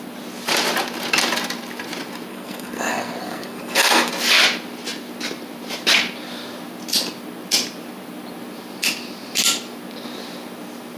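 About nine separate sharp clicks and short scuffs, two of the louder ones close together a little before the middle. They come from handling an old acetylene torch set as its bottle valves are opened and the torch is readied for lighting, over a faint steady hum.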